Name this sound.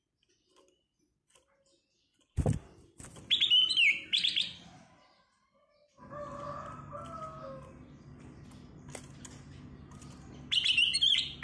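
bulbul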